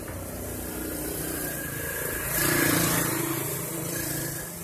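Motor vehicle passing by, its engine running steadily and swelling to the loudest point about three seconds in before fading.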